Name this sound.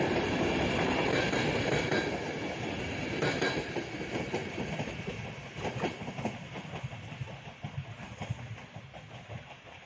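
passenger train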